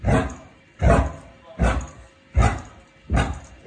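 A dog barking over and over at an even pace, about five barks a little more than one a second.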